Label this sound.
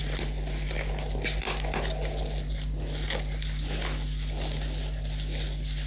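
plastic bag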